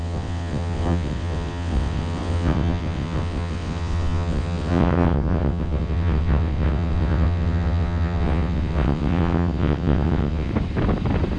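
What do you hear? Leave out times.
Wind rushing and buffeting over a microphone on a moving motorcycle, with the motorcycle's engine and road noise running steadily beneath.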